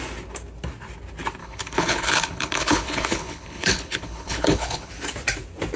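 Cardboard box being opened by hand: flaps pulled open and the packing inside handled, with scrapes and rustles and a few sharp knocks.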